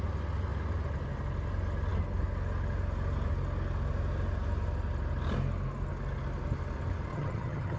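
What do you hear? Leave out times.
Semi truck's diesel engine running steadily at low revs, with three short clicks over it.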